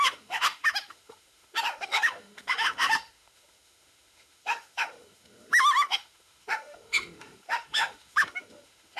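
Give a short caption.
A pack of dogs barking at each other in repeated loud bursts as they crowd and fight over food.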